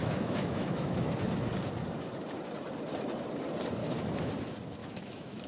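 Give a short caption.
Sugar beet piler running.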